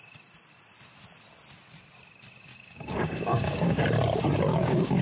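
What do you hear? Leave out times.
Lions growling and snarling over a fresh puku kill.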